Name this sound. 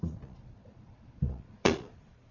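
sliding door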